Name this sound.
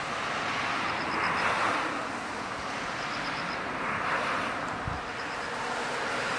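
traffic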